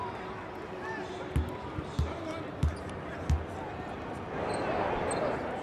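A basketball bouncing on the hardwood court: one bounce at the start, then four evenly spaced bounces about two-thirds of a second apart, over a low arena murmur of voices.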